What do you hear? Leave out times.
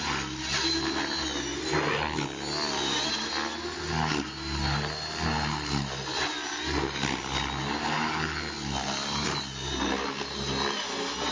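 Align T-Rex 600E electric RC helicopter flying aerobatics: its rotor and electric motor buzz and whine continuously, the pitch rising and falling as the manoeuvres change.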